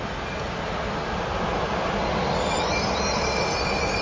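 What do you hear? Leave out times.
E6 series Shinkansen (Komachi) train running slowly past at close range, its rumble growing steadily louder as it approaches.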